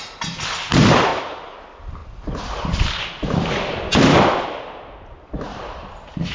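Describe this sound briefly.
Handgun shots fired at irregular spacing while the shooter moves, a dozen or more, some in quick pairs. Each is a sharp crack with an echoing tail.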